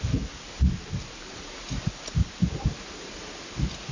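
Scissors over a comb trimming a full beard: about ten soft, low, irregular thuds as the blades close and the comb moves through the hair, with a faint metallic snip or two.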